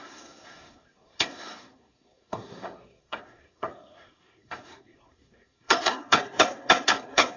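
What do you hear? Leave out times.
Metal spatula scraping and knocking on a steel flat-top griddle.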